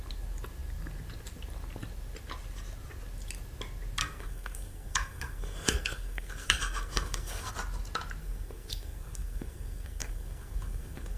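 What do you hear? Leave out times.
Metal spoon scraping and clicking against a small plastic gelatin cup, scooping out fruit gel, with chewing between spoonfuls. Short irregular scrapes and taps all through, over a steady low hum.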